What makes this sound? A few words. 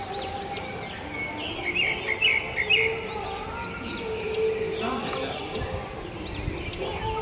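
bird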